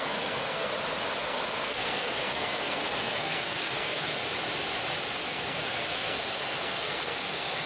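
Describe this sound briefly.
Steady rushing and splashing of small woodland waterfalls, water falling onto pools and rock.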